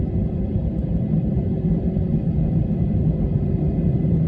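Airliner cabin noise: a steady low rumble of the jet engines and the plane rolling on the ground, with a few faint steady tones above it.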